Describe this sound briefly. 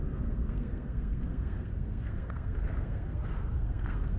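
Low rumble of wind on the microphone in an open garden.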